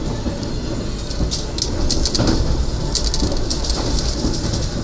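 Passenger coach of the Argo Bromo Anggrek express running at speed, a steady low rumble of wheels on the rails heard from inside the cabin. A few sharp, high clicks of wheels over the track come in around the middle.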